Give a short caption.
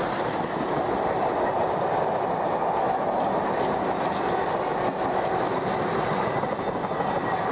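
Covered car-carrier wagons of a freight train rolling past, a steady loud noise of steel wheels running on the rails.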